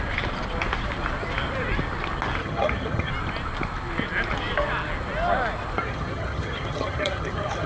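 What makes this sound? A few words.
softball bat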